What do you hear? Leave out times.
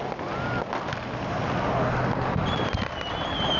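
Fireworks going off: a steady stream of sharp firecracker bangs.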